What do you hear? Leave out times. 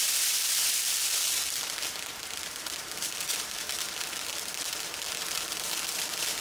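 Ground fountain firework burning: a steady hiss full of small crackles.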